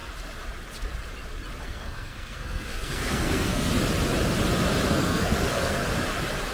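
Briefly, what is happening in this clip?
Small ocean wave breaking and washing up the sand.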